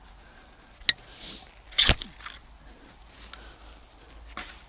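Digging fork driven into garden soil and levered up, crunching and scraping. A sharp click comes about a second in, a louder crunch about two seconds in, and another near the end.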